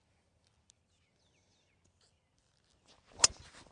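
A driver striking a golf ball off the tee: a single sharp crack near the end, the loudest sound here, followed by a short trailing tail.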